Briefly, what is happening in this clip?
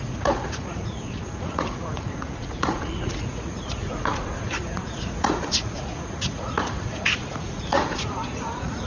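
Tennis balls struck back and forth in a baseline rally on a hard court.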